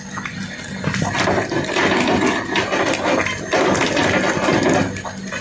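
A cat eating instant noodles mixed with raw egg from a plate: wet chewing and smacking in irregular runs, busiest in the middle and tailing off near the end.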